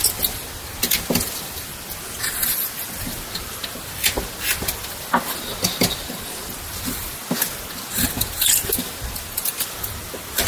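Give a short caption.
A Rough Rider pocket knife blade slicing small chips from a pine stick: faint, irregular short cuts and clicks.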